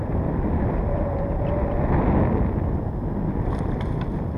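Wind buffeting the microphone on an open boat, a steady low rumble, with a few faint clicks about three and a half seconds in.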